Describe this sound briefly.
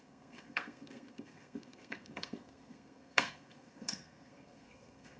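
Plastic retaining clips of an HP 15-ay laptop's case snapping free as a guitar pick pries it open: about fifteen sharp clicks at irregular intervals.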